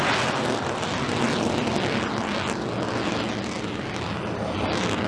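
Jet noise from an F-22 Raptor's twin Pratt & Whitney F119 afterburning turbofans as the fighter maneuvers overhead: a steady, rushing noise with a deep rumble.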